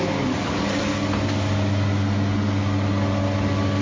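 Steady low mechanical hum of room machinery, holding one pitch throughout, with a faint click about one and a half seconds in.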